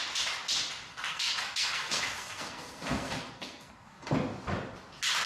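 Aerosol spray paint can being shaken, its mixing ball rattling at about three clicks a second, the sign that the paint is being mixed before spraying. The rattling dies away around the middle, a couple of low thumps come, and hard shaking starts again near the end.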